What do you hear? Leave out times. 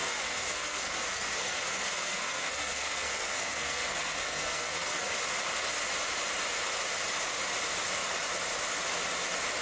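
Steady hiss of steam escaping from the standing steam locomotive Tornado 60163, an A1 Pacific.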